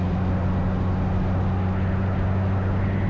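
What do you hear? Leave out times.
Motorcycle riding at highway speed: steady wind rush on the handlebar-mounted microphone over the engine's drone.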